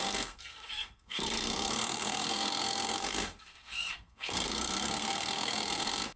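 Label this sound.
impact driver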